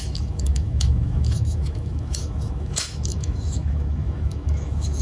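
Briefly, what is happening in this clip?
Small hard-plastic toy parts handled and pressed together, a window grille fitted into its frame and set onto the shop's walls, giving irregular clicks and taps over a low steady hum.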